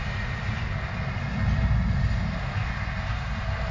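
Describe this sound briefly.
Sugarcane harvesting machinery working in the field: a steady heavy diesel drone.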